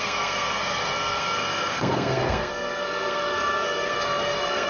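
Homemade hydraulic log splitter running: its electric motor and hydraulic pump give a steady, many-toned whine while the ram pushes a log against the wedge, with a louder, rougher surge about two seconds in. The owner notes the machine lacks power and suspects it is not running at the correct pressure.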